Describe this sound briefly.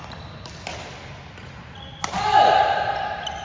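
Badminton rally in a large hall.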